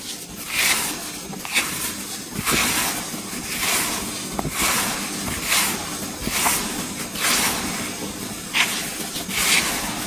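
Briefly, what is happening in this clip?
Fingertips rubbing butter into flour in a plastic mixing bowl for scone dough.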